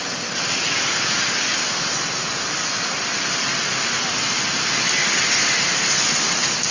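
Steady outdoor background hiss, with two faint clicks shortly before the end.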